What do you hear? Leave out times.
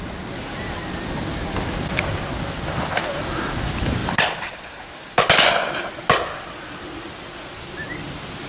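Shotgun shots at driven game birds.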